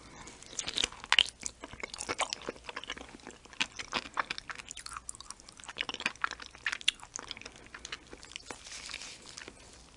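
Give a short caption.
Close-miked chewing and biting of raw yellow stingray liver.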